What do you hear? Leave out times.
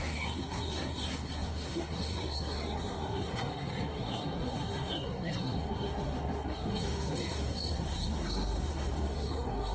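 Diesel earthmoving machinery working: a steady engine hum under metallic squealing and clanking.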